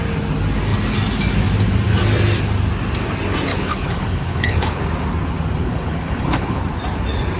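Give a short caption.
A steady low rumble with a faint hum, with a few sharp metallic clinks and taps from the pancake pan and utensils.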